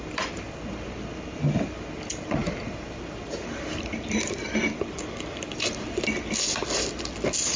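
Eating snow crab: a few sharp clicks and knocks of crab shell against the foil pan, then loud sucking and slurping of meat from a crab leg near the end.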